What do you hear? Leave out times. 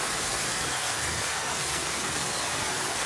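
Heavy rain pouring steadily onto pavement and parked cars, an even, unbroken hiss.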